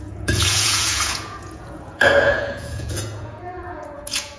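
Kitchen tap running in short spells, with one sharp clank of a metal utensil about two seconds in that rings briefly.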